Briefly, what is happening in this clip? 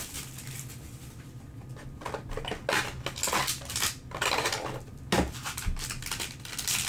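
A Panini Prizm trading-card box being handled and opened: scattered taps and clicks of the cardboard.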